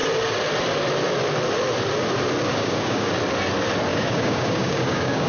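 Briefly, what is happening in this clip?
Dirt late model race cars' V8 engines running hard at racing speed, a loud steady engine noise whose pitch wavers up and down as the cars pass.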